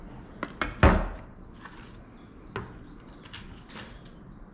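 Propeller parts being handled during assembly: a sharp knock about a second in, then scattered light clicks and taps as the third blade and the metal hub pieces are picked up and set against each other.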